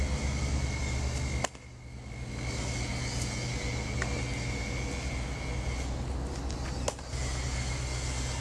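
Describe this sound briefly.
Steady low outdoor background hum, with a few sharp pops of a baseball landing in a leather glove during a game of catch.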